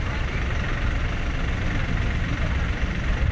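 A vehicle engine running steadily, a continuous low rumble under an even hiss.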